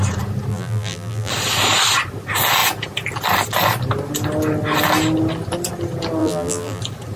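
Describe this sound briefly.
Close-miked eating.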